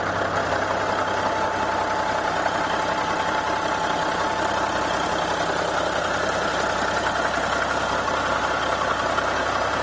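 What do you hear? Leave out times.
Caterpillar 3406 inline-six diesel engine of a Kenworth W900 idling steadily, heard close to the open engine bay.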